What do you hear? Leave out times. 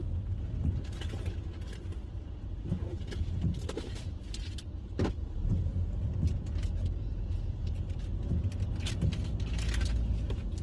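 Car cabin on a wet road in slow traffic: a steady low rumble of engine and tyres on wet pavement, with irregular sharp taps of rain striking the windshield and roof throughout.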